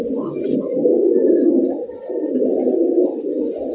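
Fancy pigeons cooing, with many coos overlapping into a continuous sound. It eases off briefly about two seconds in.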